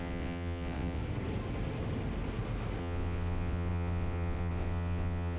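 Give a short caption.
Scania truck's diesel engine running as the truck drives slowly past.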